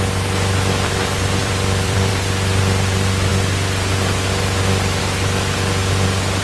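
Steady hiss with a low, even hum, the background noise of an old film soundtrack; the launch itself is not heard.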